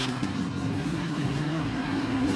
Soundscapes > Urban
2024 GT3/4 races at brands hatch. Loud supercars constantly passing by. Commentators faintly heard.